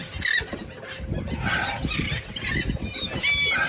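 A low rumble of wind and water, with a run of short repeated high calls from a bird starting about two and a half seconds in.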